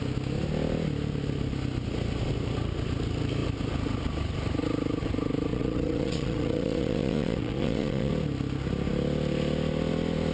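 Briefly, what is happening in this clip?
Dirt bike engine running under load on a trail ride, its pitch rising and falling with the throttle.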